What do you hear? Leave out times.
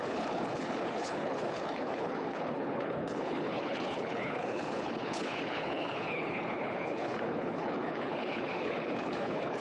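Citywide New Year's Eve fireworks: a continuous din of many distant bangs and crackling firecrackers from all over the city, with sharper cracks standing out.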